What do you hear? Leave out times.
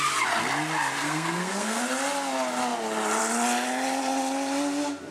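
Rally car engines racing through hairpins one after another, revving hard and dropping through gear changes, with tyres squealing; a Peugeot 205 comes first.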